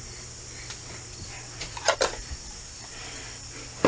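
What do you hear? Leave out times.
Scattered knocks and thumps from handling the canvas and moving about inside a pop-up camper, five or so in all.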